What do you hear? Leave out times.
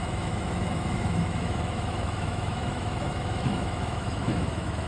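Honda Activa's single-cylinder four-stroke scooter engine idling steadily on a newly fitted carburettor while the carburettor is adjusted with a screwdriver; the idle slowly drops.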